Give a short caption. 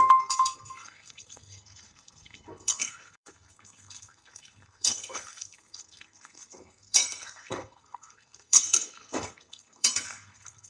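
A spatula knocking and scraping against a frying pan while stirring potato cubes in a thick yogurt and cashew-paste sauce.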